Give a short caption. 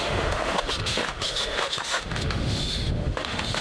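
Skateboard wheels rolling loudly over a concrete skate park surface, with a stream of clicks and knocks from the board.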